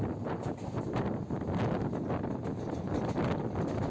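Passenger train running at speed: a steady rumble of the train with wind buffeting the microphone at the open window in rapid, irregular gusts.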